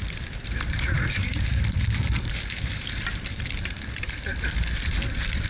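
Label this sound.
wind noise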